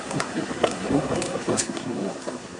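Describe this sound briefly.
Wind buffeting the microphone out on the water, with water lapping at the bass boat's hull.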